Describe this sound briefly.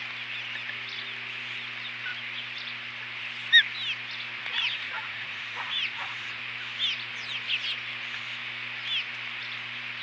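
Ospreys at the nest giving short, high whistled chirps that drop in pitch, scattered singly and in quick runs, over a steady hiss and a low steady hum.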